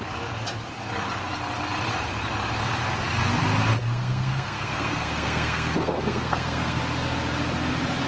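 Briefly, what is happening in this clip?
Diesel railcar engine (Kanto Railway KiHa 2400 series) revving up as the car pulls away.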